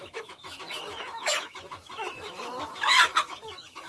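Domestic chickens clucking as the flock feeds on scattered grain, with two louder calls about one and a half and three seconds in.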